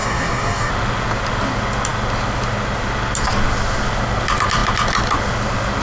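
Clicks from a computer keyboard and mouse: a few scattered clicks, then a quick run of about seven clicks about two-thirds of the way in. A low steady hum runs underneath.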